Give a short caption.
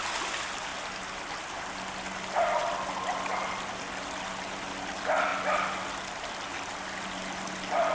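Creek water running quietly and steadily.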